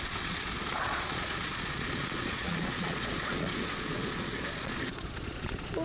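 Whole fish sizzling on a wire grill over a charcoal fire, a steady hiss with fine crackling that softens a little in the last couple of seconds.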